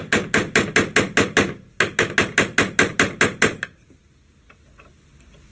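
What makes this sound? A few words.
hammer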